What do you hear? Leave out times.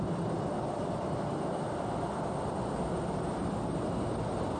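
Twin-engine jet airliners (Boeing 737 and Airbus A319) on the runway, their engines making a steady, dense noise with a faint steady tone in it.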